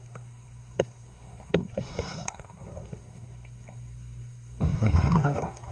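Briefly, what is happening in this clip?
A diver breathing through a regulator underwater.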